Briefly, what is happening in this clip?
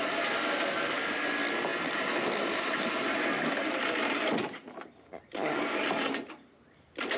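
Electric trailer winch motor whining as it reels in cable under load, dragging a motorcycle toward the trailer.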